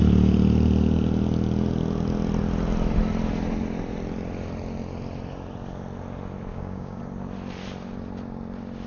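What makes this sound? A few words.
vehicle engine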